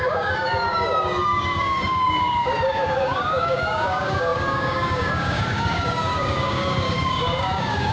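Several sirens wailing at once, their slowly rising and falling tones overlapping, over the low rumble of passing car engines.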